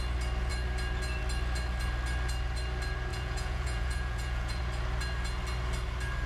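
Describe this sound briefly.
An approaching diesel switcher locomotive over a steady low rumble.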